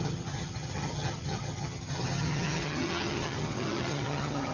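Chevrolet ZZ632 big-block V8 in an OBS Chevy pickup running with a heavy, loud rumble. From about two seconds in it is revved up and down several times.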